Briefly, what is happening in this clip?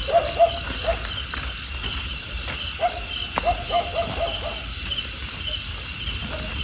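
Night insects, crickets, chirping in a steady pulsing chorus.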